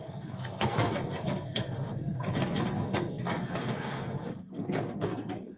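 Shantui SE135 hydraulic excavator's diesel engine running as the machine slews and moves its arm, with scattered knocks and clanks on top.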